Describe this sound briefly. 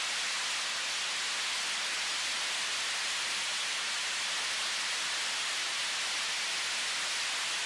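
Pouring rain: a loud, steady, even hiss with no change throughout.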